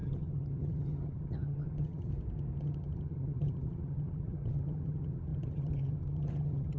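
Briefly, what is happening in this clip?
Car cabin sound while driving.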